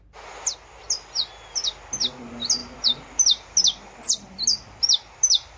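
Saffron finch (canário-da-terra) singing: a run of sharp, high notes, each sweeping quickly downward. About three notes a second, starting half a second in after a brief gap.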